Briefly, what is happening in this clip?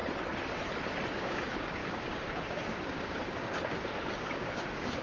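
Steady rushing of a small woodland stream, even and unbroken, with a few faint high ticks.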